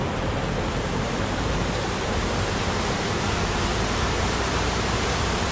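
Steady rush of a small waterfall, creek water pouring down a rocky cascade.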